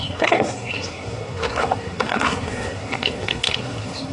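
Scattered clicks and knocks of hard plastic toy parts being handled: a toy backhoe loader and its loose wheels picked up and moved about on concrete.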